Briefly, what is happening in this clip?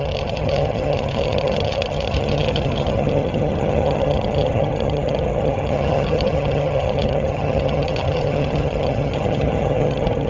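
Steady rush of wind and road noise picked up by a camera on a road cyclist riding at speed, with a constant low rumble and no breaks.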